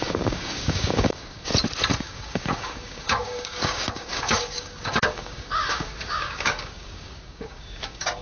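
A bird calling outdoors: two short calls about five and a half seconds in, among scattered knocks and clicks.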